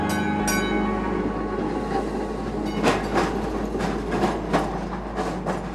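A train or streetcar running on rails over a steady low drone, with irregular clattering knocks from about halfway through.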